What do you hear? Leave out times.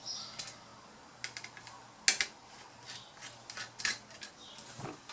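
Irregular small clicks, taps and clatter of hard parts being handled as a laptop's heatsink-and-fan cooler is unscrewed and lifted off its motherboard and the bare board is picked up.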